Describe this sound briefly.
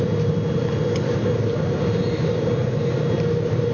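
Workshop machinery running steadily: a constant hum and rumble with a steady mid-pitched tone, and a few light knocks now and then.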